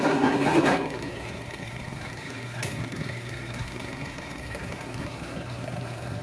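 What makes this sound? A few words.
tractor engine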